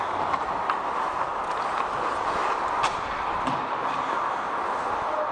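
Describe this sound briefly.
Ice hockey game in play: a steady rush of skating and rink noise with scattered sharp clacks of sticks and puck.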